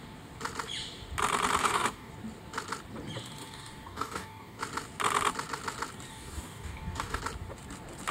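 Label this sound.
camera shutter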